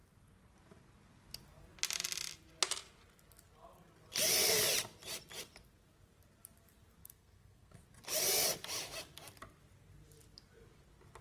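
Cordless drill-driver driving screws into wood. It runs in several short bursts with pauses between them, and the motor pitch rises as each burst starts.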